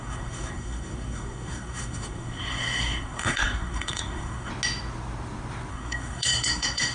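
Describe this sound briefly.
Soft, faint rubbing of a paintbrush across paper as green paint is blended in a gradation over a painted lotus leaf.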